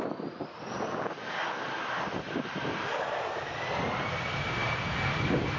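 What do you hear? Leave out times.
Twin jet engines of an easyJet Airbus A319 spooling up to takeoff thrust as the airliner starts its takeoff roll.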